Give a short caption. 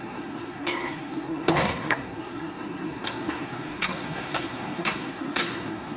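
A metal spatula clinking and scraping against a wok while ampalaya (bitter gourd) and egg are stir-fried.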